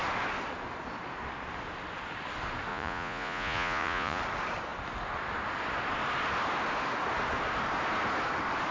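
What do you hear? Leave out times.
Freeway traffic noise: a steady rush of many cars and trucks passing.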